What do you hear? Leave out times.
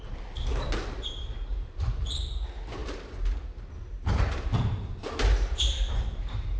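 A squash rally: repeated sharp cracks of the ball off rackets and court walls, thudding footsteps on the wooden floor, and short high squeaks of court shoes as the players turn.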